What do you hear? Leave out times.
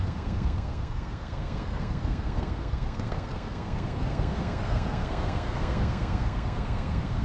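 Wind buffeting a helmet-mounted camera microphone during descent under an open parachute.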